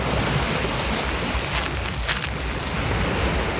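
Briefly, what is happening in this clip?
Small Black Sea waves breaking and washing up a sandy shore in a steady rush, with wind buffeting the microphone.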